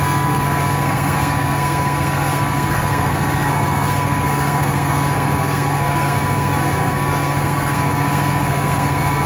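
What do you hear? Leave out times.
Electrolux LTA15 Turbo Acqua Jet top-loading washer with a direct-drive motor, spinning its basket at high speed in the final 1000 RPM spin. It makes a steady, unchanging hum: a strong low drone with a higher steady whine on top.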